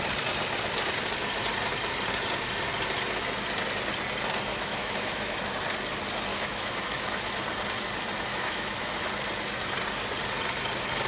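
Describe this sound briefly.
Mercedes-Benz OM 473 15.6-litre straight-six truck diesel idling steadily just after a cold start.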